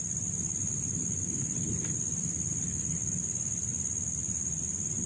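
Steady high-pitched drone of forest insects, with a low rumbling noise underneath that swells slightly at the start.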